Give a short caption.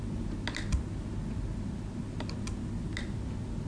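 Computer mouse buttons clicking, about a dozen sharp clicks at irregular intervals, some in quick pairs like double-clicks, over a low steady background hum.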